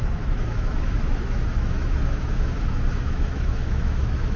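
Steady low rumble of car engines and road traffic, with no single event standing out.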